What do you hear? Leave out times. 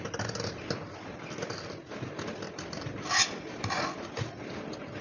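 Scissors cutting through fabric: a run of irregular snips and blade scrapes, with one sharper snip late on.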